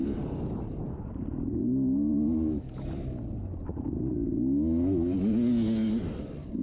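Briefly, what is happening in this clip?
Dirt bike engine revving up and down over and over as it is ridden along a muddy trail.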